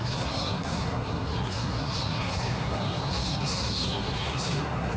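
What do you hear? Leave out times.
Songbirds chirping again and again, with a few light clicks.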